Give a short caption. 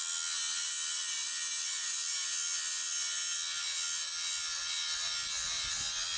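MtiolHig 20V brushless cordless angle grinder grinding a steel blade under heavy pressure.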